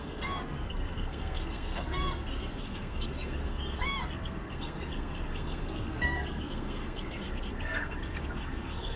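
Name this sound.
bird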